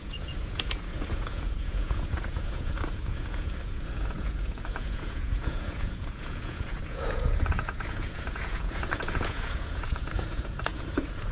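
Mountain bike being ridden along a rough trail: a steady low rumble with scattered clicks and rattles from the bike, a sharp click about half a second in and another near the end.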